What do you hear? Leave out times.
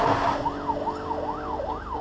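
Emergency-vehicle siren over the rumble of a car on the road, its pitch sweeping rapidly up and down.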